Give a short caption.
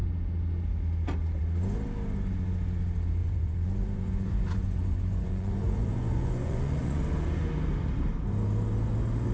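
A 1973 Datsun 240Z's 2.4-litre straight-six engine running on the road, heard from inside the cabin. Its pitch climbs as the car accelerates and falls back several times.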